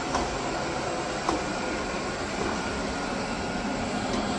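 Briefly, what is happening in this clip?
Xiaomi Robot Vacuum E10 running on a tiled floor, its suction fan and brushes making a steady whir. It is heard in back-to-back clips at rising suction settings, from Silent through Medium to Turbo.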